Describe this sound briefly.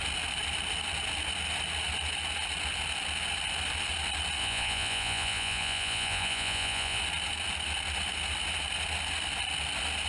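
Loud, steady wind noise rushing over an externally mounted camera, with the drone of a small high-wing airplane's engine holding steady in cruise flight underneath.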